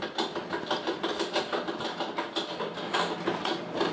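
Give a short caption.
Rapid, irregular clicking and light clatter of a mesh sieve and mixing bowl as whole wheat flour is sifted and bread ingredients are handled.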